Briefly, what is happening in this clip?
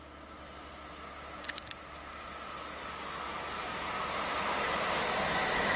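Berlin–Warsaw Express passenger train, hauled by an EU44 Husarz electric locomotive, passing at speed.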